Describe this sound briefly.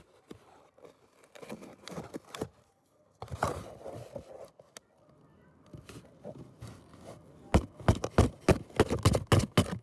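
Cardboard box wall being torn open, crackling and ripping, heard from inside the box. It comes in bursts.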